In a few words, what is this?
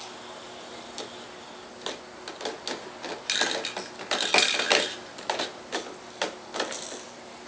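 baby toy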